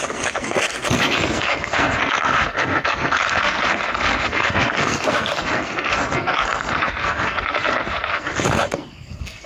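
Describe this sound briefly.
Fine sand poured from a cup into a cut-off plastic bottle, adding the sand layer of an improvised water filter: a few knocks and rustles of plastic being handled.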